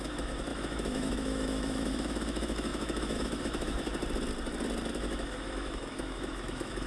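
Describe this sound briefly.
Dirt bike engine under way on a rough dirt and gravel road, its pitch rising and falling several times as it revs and shifts, with stones clattering under the tyres.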